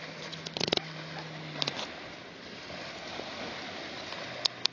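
Small waves washing onto a sandy beach with wind on the microphone, a steady hiss of surf throughout. A low steady hum sits underneath for the first two seconds and again near the end, and a few sharp knocks or bumps come about a second in and just before the end.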